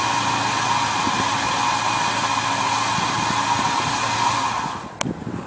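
UAZ Patriot off-roader's engine running steadily under load as the vehicle works its way out of a deep pit: an even whooshing drone with a fixed whine. About four and a half seconds in, the sound dies away and a single sharp click is heard.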